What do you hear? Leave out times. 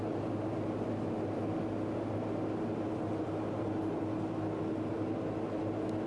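Steady mechanical hum with a constant low tone, even in level throughout, like a fan or motor running.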